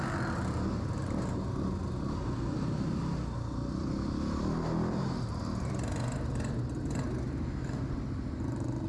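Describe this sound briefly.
Small dirt bike engine running as it is ridden, its pitch rising and falling as the throttle is opened and closed.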